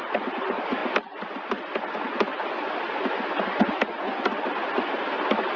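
Computer keyboard keys clicking now and then as a sentence is typed, over a steady background hiss.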